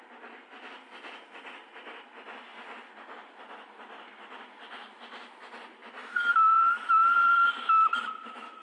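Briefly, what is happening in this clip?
Steam Motor Coach No 1, the 'Coffee Pot', running under steam with a steady rhythm of exhaust chuffs.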